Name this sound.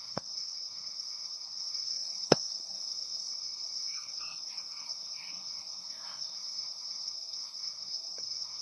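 insects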